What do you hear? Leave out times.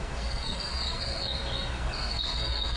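Songbirds singing outdoors: runs of short, repeated slurred chirps, one run after another, over a low steady rumble.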